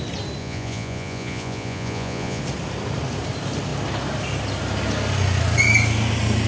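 Street traffic noise with a motorcycle engine passing close by, swelling to its loudest about five and a half seconds in, with a short high chirp at the peak.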